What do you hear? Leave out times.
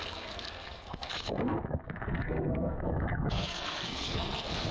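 Sea water rushing and splashing around a surfboard and a waterproof action camera at water level while paddling.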